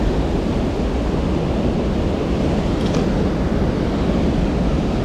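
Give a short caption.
Heavy surf from a large 6–8 ft swell breaking and washing over a boulder shoreline, a steady, even noise with wind rumbling on the microphone.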